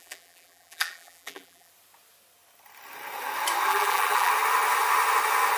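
A few light clicks, then the Sieg SX2P mini mill's spindle starts about three seconds in, its motor winding up to speed over about a second and then running steadily.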